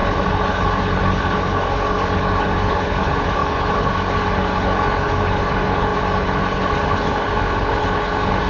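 xTool MetalFab laser cutter running while cutting sheet metal: a steady machine hum with several held tones over an even hiss of the assist air, unchanging throughout and cutting off abruptly near the end.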